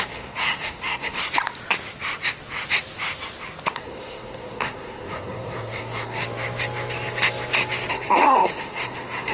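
Newborn baby hiccuping and breathing: short sharp hiccup clicks every second or so, the loudest about one and a half seconds in, between soft breaths, with a louder breathy puff near the end.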